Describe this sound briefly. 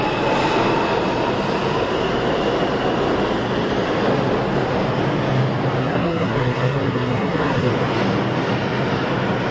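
R142 subway train pulling out of the station and accelerating away.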